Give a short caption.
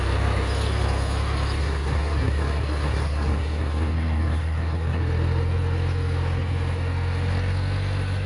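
Tractor engine running steadily.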